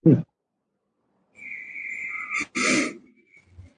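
A person's drawn-out wheezing, whistling breath starting about one and a half seconds in, ending in a short sharp burst, like a wheezy laugh or a sneeze.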